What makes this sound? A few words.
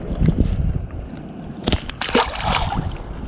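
fish splash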